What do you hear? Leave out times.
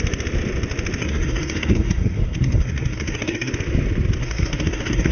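Trusty garden tractor's 5.5 hp JAP single-cylinder engine running under load while pulling a plough.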